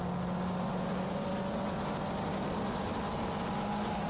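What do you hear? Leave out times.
Audi S4's engine running on the move, its note rising and falling gently several times as speed changes, over steady road noise.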